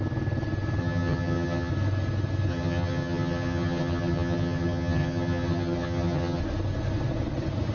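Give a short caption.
Helicopter rotor and engine noise: a steady low drone with a few faint, steady high whines above it.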